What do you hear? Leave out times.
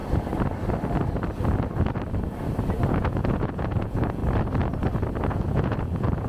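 Wind buffeting the microphone at the open door of a passenger coach, over the steady running noise of the train moving at speed along the track.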